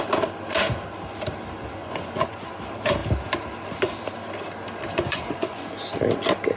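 Hard plastic VHS clamshell case and cassette being handled: a scattered series of sharp clicks and knocks as the case is opened and the tape fumbled with.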